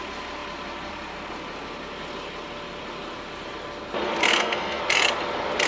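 A flatbed truck carrying a shipping container, running with a steady noise. About four seconds in, a few short, sharp bursts of noise start.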